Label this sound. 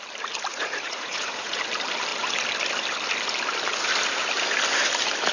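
stream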